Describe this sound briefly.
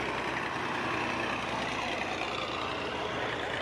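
Heavy WWII military vehicles moving slowly past at close range, led by a Scammell Pioneer heavy truck whose diesel engine runs steadily, with other engines behind it.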